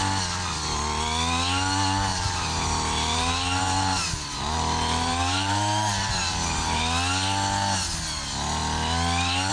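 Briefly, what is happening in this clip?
Backpack petrol brush cutter cutting grass.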